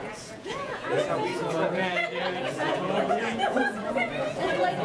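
Background chatter of many students talking at once, overlapping voices with no single speaker standing out.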